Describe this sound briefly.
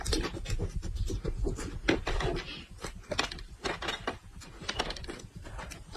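Close-miked chewing of raw red chili peppers: a run of short, crisp crunches and mouth clicks, with puffing breaths through the mouth against the chili heat.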